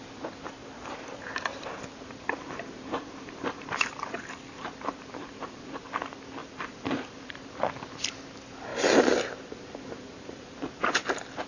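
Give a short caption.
Close-miked eating.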